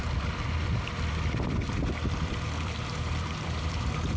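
Water rushing and splashing in the wake of a small battery-electric boat under way, over a steady low hum. There are a few low thumps about one and a half seconds in.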